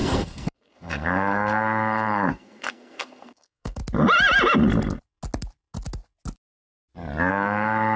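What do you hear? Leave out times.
A rapid string of different animal sounds spliced one after another.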